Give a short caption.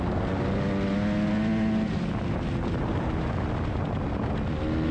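Honda CRF150RB's 150cc four-stroke single-cylinder engine under throttle while riding, pitch rising through each gear and dropping at each upshift.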